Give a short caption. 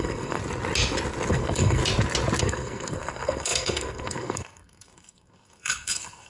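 Long metal chopsticks clinking and scraping against a stainless steel pot while stirring instant noodles, in irregular taps.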